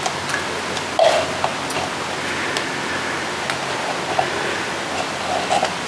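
Sparse light clicks and taps, one sharper click about a second in, from handling a small epoxy mixing cup and putty knife over a quiet background.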